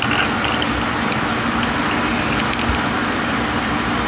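Steady background hum and hiss, with a few faint, sharp ticks scattered through it.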